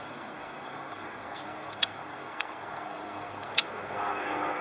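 Distant engine noise of a departing twin-turboprop airliner climbing out after take-off, a steady rushing drone that grows louder about four seconds in. Two sharp clicks, a second and a half apart, cut through it.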